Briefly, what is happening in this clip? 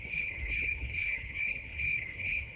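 A cricket chirping steadily.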